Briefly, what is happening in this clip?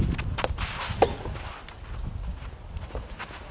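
Soft tennis rally.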